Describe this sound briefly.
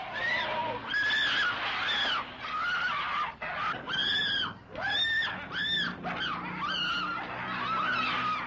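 A woman screaming in a long series of short, high, arching shrieks, over a low steady hum.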